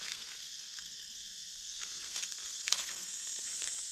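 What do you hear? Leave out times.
Steady high-pitched drone of insects in the woodland.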